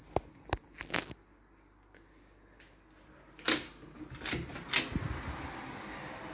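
A door being opened and passed through: a few light clicks, then louder knocks and a clatter about three and a half to four and a half seconds in, followed by a steady hiss.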